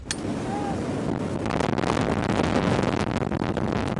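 Loud rush of wind buffeting a helmet-mounted camera, with aircraft noise, as a parachutist exits a C-130J Hercules into its slipstream; the rush builds up about one and a half seconds in.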